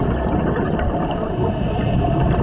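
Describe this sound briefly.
Underwater water noise picked up by a dive camera in its housing: a steady rushing and gurgling, with a few dull low knocks.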